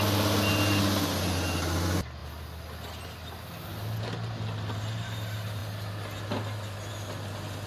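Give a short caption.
Heavy diesel engines of an HBM motor grader and a dump truck running with a steady low drone.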